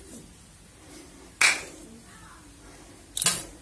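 A glass Bepanthen ampoule snapped open at its neck by hand: one sharp crack about one and a half seconds in, followed near the end by a shorter, softer burst of noise.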